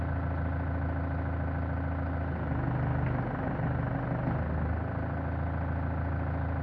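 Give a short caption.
New Holland compact tractor's diesel engine running steadily.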